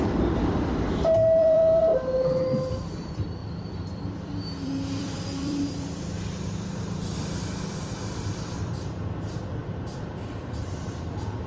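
R62A subway car's two-note door chime, a high note falling to a lower one about one and a half seconds in, the signal that the doors are about to close. Before and after it runs the steady noise of the train, quieter after the chime.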